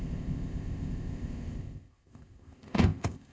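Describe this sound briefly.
Inside a car driving on rain-wet streets: a steady low drone of engine and tyre noise.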